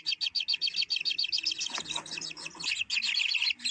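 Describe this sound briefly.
Kingfisher nestlings begging in their nest burrow: a loud, dense, rapid chatter of high calls.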